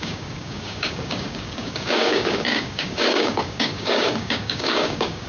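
Hairbrush being pulled through long hair, a run of short swishing strokes about two or three a second, starting nearly two and a half seconds in after a few faint ticks.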